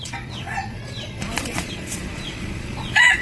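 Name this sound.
rooster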